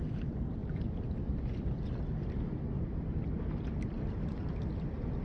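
Steady rush of flowing water below a dam spillway, with wind on the microphone and a few faint small clicks.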